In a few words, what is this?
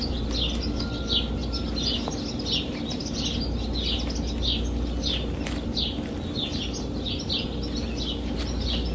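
chirping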